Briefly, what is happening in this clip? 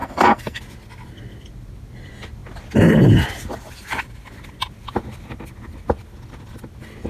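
Serrated knife scraping and prying at the seam of a bloated Pocket Juice power bank's plastic case, with scattered clicks and scrapes of the plastic.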